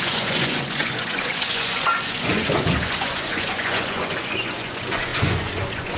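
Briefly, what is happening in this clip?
Commercial kitchen work: a knife chopping crisp deep-fried pork cutlets on a plastic cutting board in a series of sharp cuts, over steady sizzling from the fryer and liquid.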